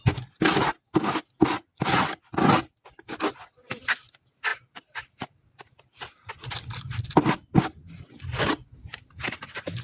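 A trowel scraping through wet cement tile adhesive as it is scooped up and spread onto the wall, in a run of short, uneven strokes.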